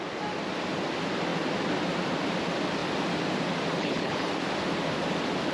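Heavy tropical downpour: rain falling hard as a steady, loud hiss that does not let up.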